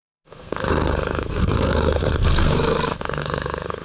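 A cat purring, a low fast rattle that starts just under a second in and runs in long stretches with short breaks between breaths.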